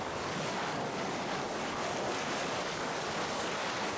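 Kilauea lava fountain erupting: a loud, steady rushing noise of gas and molten spatter jetting from the vent.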